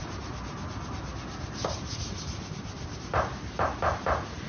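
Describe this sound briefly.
Handheld plastic cake smoother rubbing over sugarpaste on the side of a cake: a faint, even swishing.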